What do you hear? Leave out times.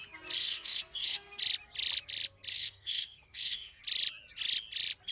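Female Chinese hwamei (Garrulax canorus) giving its harsh, rasping 'xùy' call.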